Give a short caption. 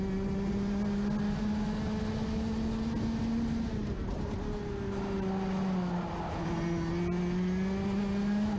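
Rotax Max 125cc two-stroke single-cylinder kart engine at racing speed, heard onboard: a high, steady engine note that drops in pitch several times as the kart slows for corners and climbs again as it accelerates out.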